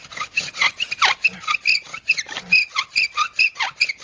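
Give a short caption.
Shoestring bow drill worked hard.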